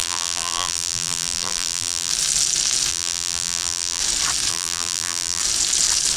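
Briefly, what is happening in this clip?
Steady sizzling of liquid on a hot stone slab set over embers.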